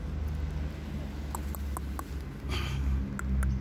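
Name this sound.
street ambience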